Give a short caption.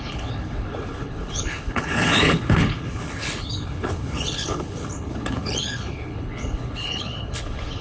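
Birds chirping now and then in the background.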